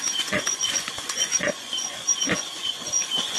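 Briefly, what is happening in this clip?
A sow grunting in short, low grunts while her newborn piglets suckle.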